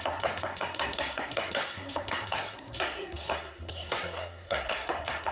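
Chef's knife thinly slicing a red onion on a plastic cutting board: quick, even knocks of the blade striking the board, about four a second.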